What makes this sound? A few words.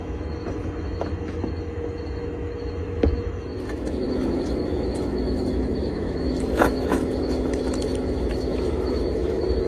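cricket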